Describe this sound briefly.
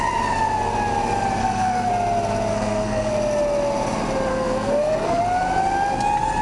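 Rescue truck's emergency siren heard from inside the cab over the engine's rumble.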